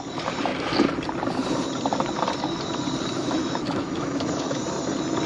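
Vehicle rolling slowly along a paved park road: a steady low running hum with scattered small clicks and crackles from the tyres.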